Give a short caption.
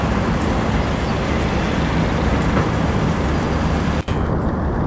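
Steady outdoor background rumble and hiss, heaviest in the low end.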